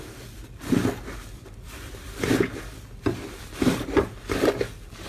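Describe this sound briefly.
Hands kneading, squeezing and pressing fluffy cloud slime: a quick run of short squishes and crackles, one after another.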